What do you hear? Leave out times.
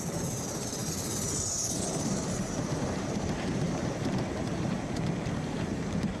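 Large-scale model train running past at track level.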